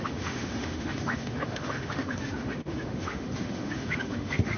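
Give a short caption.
A group of young mallards feeding on scattered grain, giving soft low calls, with many small clicks from their bills pecking among the stones.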